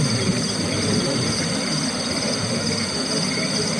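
Crickets trilling steadily in high, finely pulsing bands over a constant low rushing noise.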